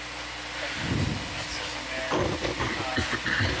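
Control-room background of the ROV dive audio: a steady low electrical hum, with a sharp click about two seconds in and faint, indistinct voices near the end.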